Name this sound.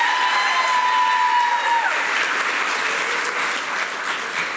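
audience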